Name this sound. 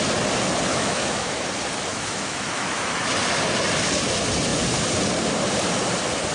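ocean waves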